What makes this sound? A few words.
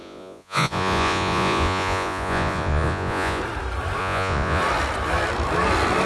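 snowmobile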